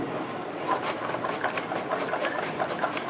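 Homemade lung-powered reciprocating air engine running: the ball piston in its plastic fluorescent-light-cover cylinder and the pencil crank rod clatter in a quick rhythm, about three or four clicks a second, as breath is pushed and drawn through the mouthpiece.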